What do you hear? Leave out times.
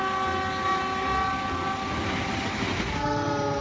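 Diesel locomotive air horn sounding two long blasts, each a multi-note chord.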